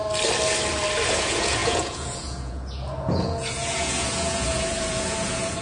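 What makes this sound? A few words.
water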